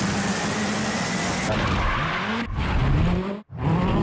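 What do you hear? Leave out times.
Ford Fiesta rally car engine revving hard, its pitch rising and falling, with tyres screeching as the car drifts.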